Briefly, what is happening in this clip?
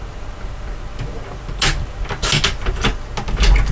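Paper trimmer in use: a string of irregular clicks, knocks and short scrapes as card is positioned on the cutting bed and the blade carriage is run along its rail.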